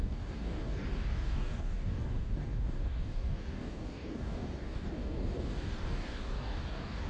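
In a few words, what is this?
wind noise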